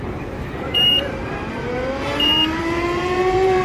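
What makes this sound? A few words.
reversing alarm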